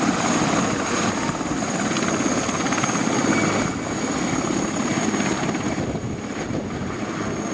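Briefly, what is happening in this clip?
Aérospatiale Puma HC.1 helicopter lifting off and hovering: the twin turboshaft engines run at take-off power.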